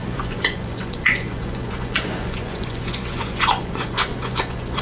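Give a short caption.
Close-miked chewing of a mouthful of BBQ bacon burger, with irregular wet mouth clicks and smacks.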